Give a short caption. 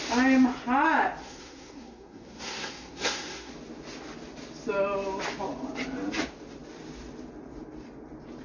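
Scattered knocks and clicks of things being handled in a kitchen.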